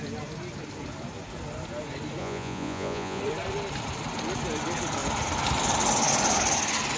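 A gauge 1 live-steam model locomotive approaching and passing close by. Its steam hiss and running noise grow louder from about halfway through, over people talking in the background.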